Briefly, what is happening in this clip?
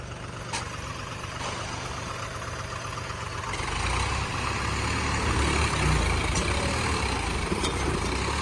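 Swaraj 855 and John Deere 5210 diesel tractor engines running hard under load as the two tractors pull against each other in a tug-of-war.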